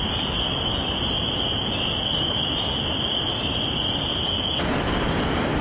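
A steady, high-pitched chorus of calling frogs from the flooded ground. About four and a half seconds in it cuts off and gives way to a louder rushing of wind on the microphone.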